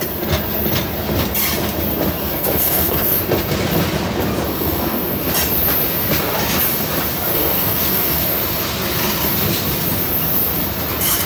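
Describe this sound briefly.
Freight cars rolling past close by: steel wheels on the rails make a steady rumble and hiss, broken by scattered sharp clicks and knocks as the wheels cross rail joints.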